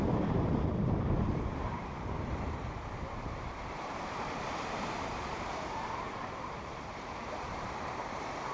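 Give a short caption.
Ocean surf washing into a small rocky cove.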